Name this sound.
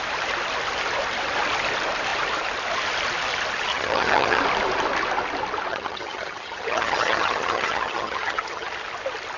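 stream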